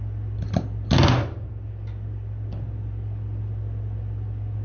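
Pneumatic rivet gun driving a solid aluminium rivet through the stabilizer skin into a stringer against a bucking bar. It gives a short tap just under a second in, then a half-second burst of rapid blows, and a second burst starts at the very end. The bucking is meant to slam the skin down tight against the stringer and close a small gap between them. A low steady hum runs beneath.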